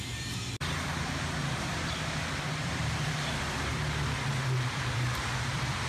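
Loud, steady low hum of a running engine, with a brief dropout about half a second in.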